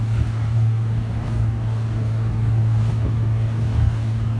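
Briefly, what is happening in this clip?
Motorboat engine running steadily at towing speed, a constant low hum, with wind on the microphone and the rush of the boat's wake.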